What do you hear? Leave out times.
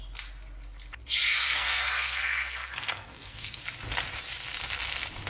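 Beaten egg sizzling in hot oil in a stainless steel frying pan as it cooks into a rolled omelette.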